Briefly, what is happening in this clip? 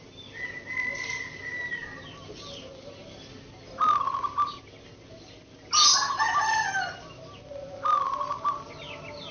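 Zebra dove (perkutut) singing in its cage.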